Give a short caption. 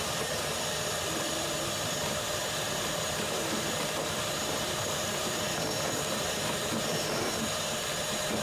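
Electric hand mixer running steadily, its beaters whipping egg whites and sugar into meringue in a plastic container.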